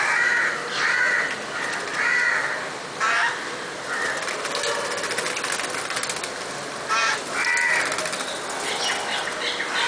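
A group of babblers giving repeated harsh, chattering calls while bathing in a water bowl, with splashing and wing-fluttering in the water between the calls.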